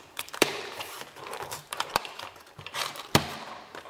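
Plastic blister pack on a cardboard backing card being pulled open by hand: crackling and crinkling plastic with many clicks and a few sharp snaps, the loudest about half a second, two seconds and three and a half seconds in.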